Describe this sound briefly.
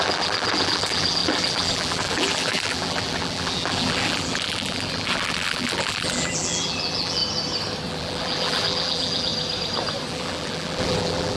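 Outdoor ambience with birds calling and insects trilling in repeated high pulses, over scattered sharp crackles and clicks.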